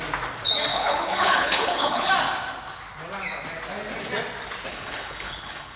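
Table tennis ball clicking sharply against paddles and the table in quick, irregular hits, over people talking.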